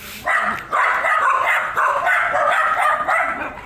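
Dog barking in quick repeated barks, about three a second, starting about half a second in.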